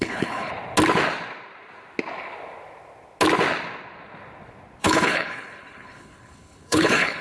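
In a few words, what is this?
pistol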